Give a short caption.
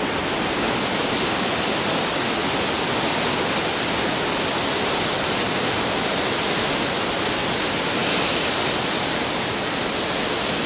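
Whitewater rapids of the Lochsa River rushing steadily.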